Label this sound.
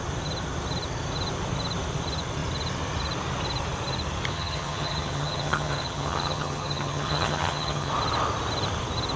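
insect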